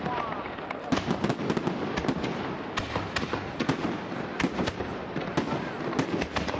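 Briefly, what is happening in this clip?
Aerial firework shells bursting in a display: a few separate bangs.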